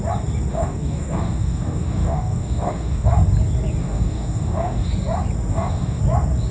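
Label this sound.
animal call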